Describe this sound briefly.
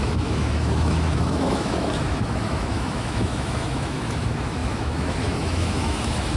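City street traffic on wet pavement: vehicles passing with tyre hiss and engine rumble.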